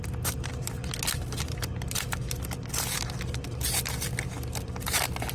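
Hands ripping open and crinkling the paper wrapper of a McDonald's Pokémon card pack: a quick run of sharp tears and crackles, a few louder rips among them. The wrapper tears easily.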